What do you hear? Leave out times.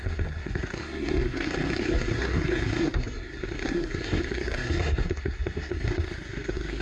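KTM 450 XC-F dirt bike's single-cylinder four-stroke engine running under constantly changing throttle, with frequent clatter and knocks from the bike bouncing over rocks.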